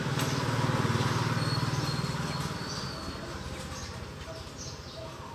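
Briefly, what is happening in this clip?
A vehicle passing by.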